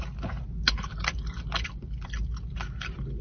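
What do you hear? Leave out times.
Close-up sounds of someone chewing Popeyes fried chicken: irregular crunches and wet mouth smacks.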